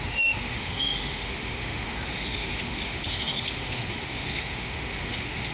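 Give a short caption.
A steady high-pitched insect drone with scattered short bird chirps and calls over it.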